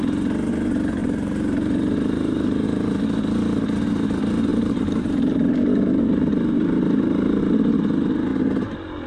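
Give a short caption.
KTM 300XC two-stroke dirt bike engine revving up and down under the rider's throttle while riding rough trail.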